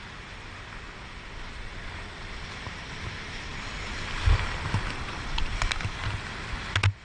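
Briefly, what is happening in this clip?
Steady rush of a flooded whitewater river around a kayak, heard close to the water.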